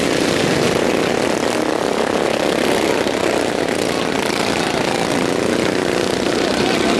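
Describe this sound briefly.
A field of racing lawnmowers with single-cylinder overhead-valve engines running hard at high revs, their engine notes rising and falling as they pass.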